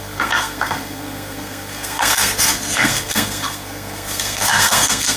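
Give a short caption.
Kitchen knife slicing large red chilies on a wooden cutting board: runs of quick taps as the blade strikes the board, with short pauses between runs.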